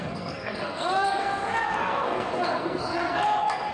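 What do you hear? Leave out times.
Basketball game sound in a gym: a ball dribbled on the hardwood floor, with players and spectators calling and shouting throughout.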